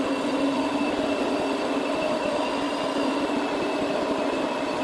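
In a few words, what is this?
floor polisher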